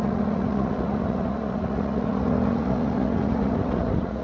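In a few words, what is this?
motorcycle engine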